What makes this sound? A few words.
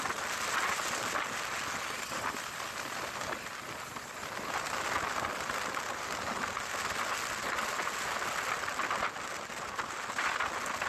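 rain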